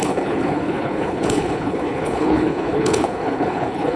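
Light, sharp clicks of a computer's controls, four of them about a second apart, as the ultrasound images are stepped through, over a faint steady room hum.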